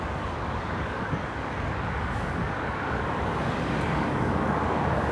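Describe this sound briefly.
Outdoor road traffic.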